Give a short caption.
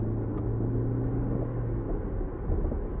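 A car driving, its engine and road noise making a steady low rumble.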